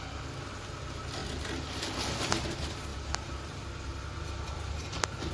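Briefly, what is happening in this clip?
Small hand scoop working through clumping cat litter and tipping clumps into a plastic bag: the bag rustles, the litter grains shift and the scoop clicks sharply a few times, over a steady low hum.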